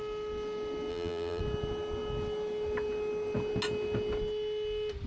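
A steady hum held on one pitch with overtones, cutting off suddenly near the end, with a few light knocks about two and a half to three and a half seconds in.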